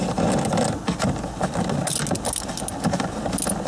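Screwdriver turning a T20 Torx screw out of a plastic lower dash panel: a run of small, irregular clicks and ticks, with a few brief high squeaks.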